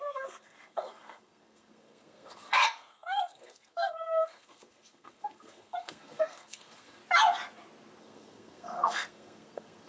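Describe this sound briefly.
A black pug complaining with a mix of sharp single barks and long wavering whines and moans.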